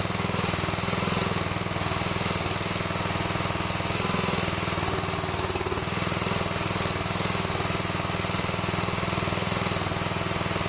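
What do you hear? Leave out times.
Engine running steadily while driving a forestry trailer's hydraulic crane as the boom is swung; the pitch wavers a little as the crane works.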